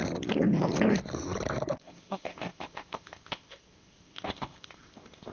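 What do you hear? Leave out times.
A pug chewing food close to the microphone.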